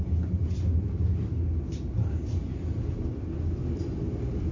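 Inside the carriage of an FGC class 115 electric train: a steady low rumble of the running train, with a few sharp clicks through it.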